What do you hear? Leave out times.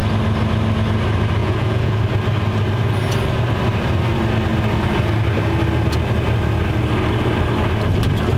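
Mercedes-Benz Actros truck's diesel engine running steadily at low speed, heard from inside the cab as a low drone.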